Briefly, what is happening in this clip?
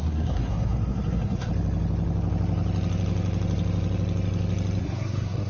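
Supercharged rat rod engine running while driving, heard from inside the open cab.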